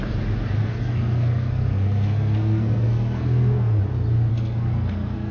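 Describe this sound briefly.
Truck engines at a street intersection: a low, steady engine hum from a box truck and a passing pickup, with street traffic noise.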